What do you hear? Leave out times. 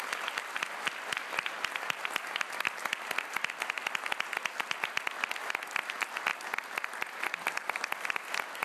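Audience applauding.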